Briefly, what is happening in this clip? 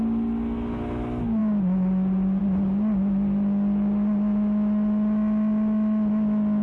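Modified Honda DC2's B18C2 four-cylinder engine with B16A2 head and TODA cams, heard from inside the cabin, running hard at high revs.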